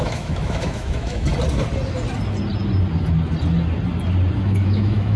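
Wind buffeting an outdoor microphone: a heavy, uneven low rumble, with a steadier low hum joining in about halfway through.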